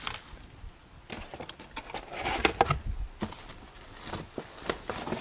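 Packaging rustling and plastic vacuum parts being handled, with scattered short clicks and knocks and a louder spell of rustling about halfway through.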